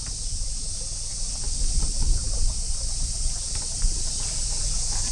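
Wind rumbling on the microphone, with a steady high-pitched drone of insects over it.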